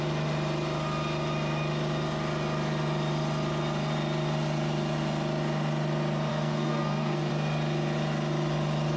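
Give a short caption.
Wood-Mizer LT40 Wide hydraulic sawmill running under load, its engine drone loud and even as the band blade cuts the log.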